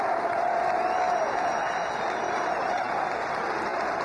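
Ballpark crowd of tens of thousands cheering and applauding in a long, unbroken ovation, heard through a radio broadcast recording.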